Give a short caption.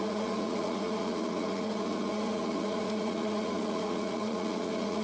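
A steady, even hum at one constant pitch.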